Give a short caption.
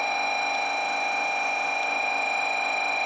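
A steady buzzing hum made of several fixed pitches sounding together, unchanging in pitch and level.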